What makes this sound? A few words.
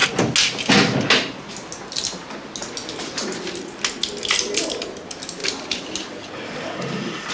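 handbag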